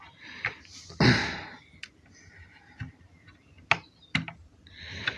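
Light clicks and taps of fingers and thumbnail on a toy General Lee car as its bonnet is pried at without opening, with two sharp clicks about four and four and a half seconds in. A couple of soft hissing rustles come in between.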